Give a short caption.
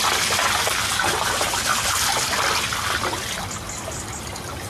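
Water from a watering can pouring into a garden pond in two main bouts.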